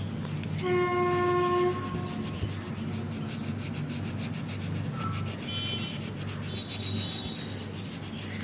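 Colouring pencil shading on paper, a faint rubbing. About half a second in, a steady horn-like tone with overtones sounds for about a second, and it is the loudest thing here. Another such tone starts near the end.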